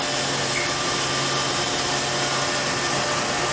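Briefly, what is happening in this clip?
Plastic bag factory machinery running.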